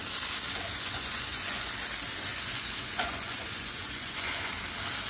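Sliced zucchini sizzling steadily in a frying pan over medium heat, already starting to scorch a little, with a light click about three seconds in.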